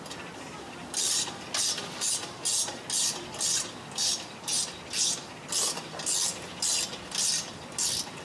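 A hand tool worked in a run of short, even, hissy strokes, about two a second, starting about a second in and stopping near the end.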